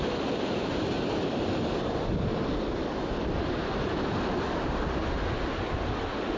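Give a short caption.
Heavy ocean surf breaking and washing over a rocky reef shore, a steady loud churning rush, with wind buffeting the microphone.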